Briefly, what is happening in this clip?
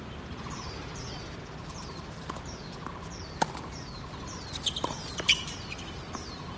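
Birds chirping, short falling chirps again and again, over a steady low background noise.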